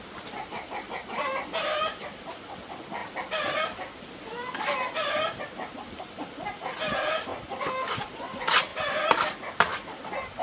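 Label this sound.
chicken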